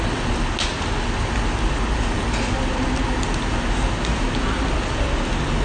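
Mackerel fillet grilling on a wire mesh over charcoal: a steady hiss and hum, with one sharp pop about half a second in and a few fainter crackles.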